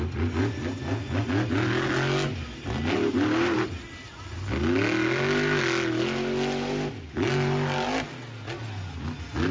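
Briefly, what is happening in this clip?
Monster truck engine revving hard.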